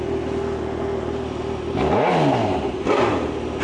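Motorcycle engine idling, with two quick throttle blips, about two seconds in and again about a second later, the revs rising and falling back each time.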